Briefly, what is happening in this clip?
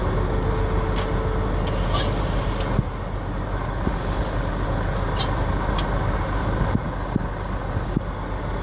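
Steady low rumble of engines or machinery, with faint voices in the background.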